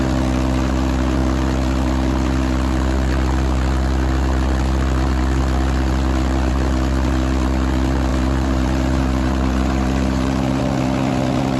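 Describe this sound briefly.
A Dragon pulsejet engine rated at about 275 pounds of thrust running steadily at full power: a loud, continuous, low-pitched drone with a rich stack of overtones.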